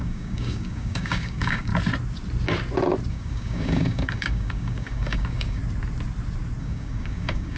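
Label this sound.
clicks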